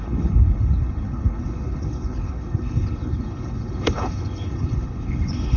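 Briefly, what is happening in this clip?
Birds chirping over a low outdoor rumble.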